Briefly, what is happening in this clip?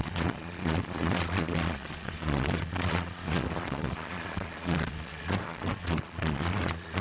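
Snowmobile engine running steadily under way, with heavy wind buffeting the phone's microphone.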